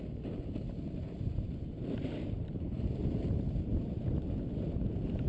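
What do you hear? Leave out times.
Wind rushing over an action camera's microphone on a fast snowboard run.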